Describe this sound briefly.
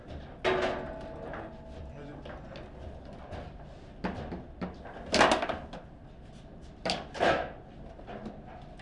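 Table football in play: irregular sharp knocks and clacks of the ball being struck by the plastic men on steel rods and banging off the table walls, with a few very loud shots, one of them scoring a goal.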